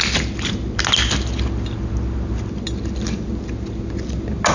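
Slime being squished by hand, crackling and squelching: two bursts in the first second and a half, a few faint clicks, then one short sharp pop near the end.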